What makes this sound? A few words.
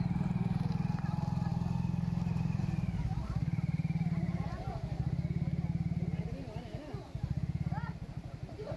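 crowd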